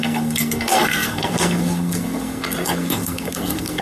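A spoon clicking and scraping against a dish and food wrapping while eating, a dozen or so small sharp clinks. A faint low steady hum sits underneath.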